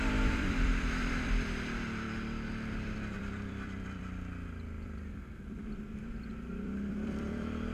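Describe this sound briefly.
Can-Am Outlander ATV engine idling low.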